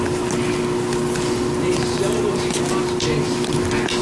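Chromium Bowman Draft Sapphire baseball cards being slid off a stack one at a time, their stiff edges making irregular light clicks, the sharpest at the start and a cluster in the second half. A low steady electrical hum runs underneath.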